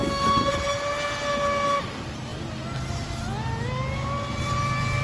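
Traxxas Spartan RC boat's 4082 1650kv brushless motor on 6S, running at speed with a high steady whine over the hiss of the hull on the water. The whine breaks off about one and a half seconds in, then about three and a half seconds in it rises back up in pitch as the motor spools up again and holds steady.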